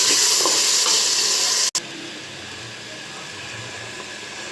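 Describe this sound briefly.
Taro root pieces frying in spiced masala in a pot, sizzling while being stirred with a wooden spoon.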